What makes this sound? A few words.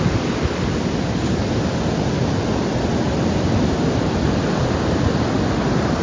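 ocean surf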